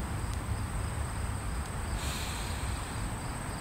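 A man's deep breath, heard as a short hiss about two seconds in, over the steady high-pitched drone of insects and a low wind rumble on the microphone.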